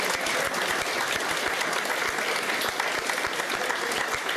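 Many people applauding: dense, steady clapping.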